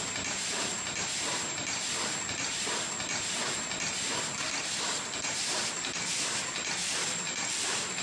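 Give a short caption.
Plastic bag blocking machine running, its mechanism cycling in a fast, even rhythm of clattering strokes.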